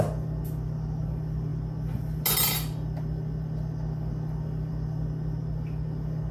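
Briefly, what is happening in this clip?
Kitchen utensil knocking against dishes while food is plated.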